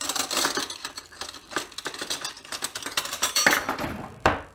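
Metal cutlery clinking and rattling as hands rummage through a kitchen utensil drawer, with one louder knock near the end.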